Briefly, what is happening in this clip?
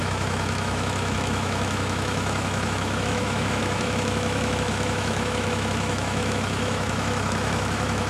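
Farmtrac 60 tractor's three-cylinder diesel engine running at a steady speed while driving, heard from the driver's seat.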